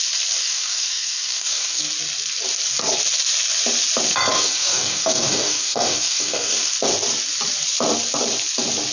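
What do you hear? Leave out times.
Chopped onions sizzling in hot oil in an aluminium kadai as they are sautéed for a tempering with mustard seeds and urad dal. A steel slotted spoon scrapes and stirs them in frequent short strokes.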